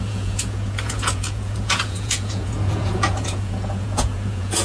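Scattered light clicks and ticks over a steady low hum, with a denser, louder run of clicks about four and a half seconds in.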